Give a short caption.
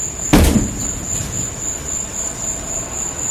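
An axe striking the body of a Ford Thunderbird.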